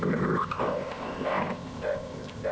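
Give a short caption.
An animal calling.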